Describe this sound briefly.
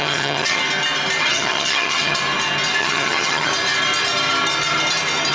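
Large cowbells on a herd of red-and-white cows clanging continuously as the cows walk past: many bells ringing out of step with each other in a dense, loud jangle.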